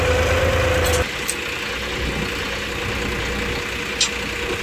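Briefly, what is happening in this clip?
John Deere 5405 tractor's three-cylinder diesel engine running steadily under load while pulling a single-tine subsoiler through the ground.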